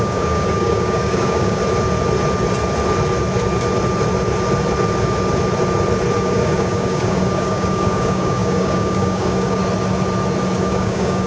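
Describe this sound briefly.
Inside the cabin of a regional jet taxiing, the engines run at idle with a steady hum and a thin, constant whine over the rush of cabin air.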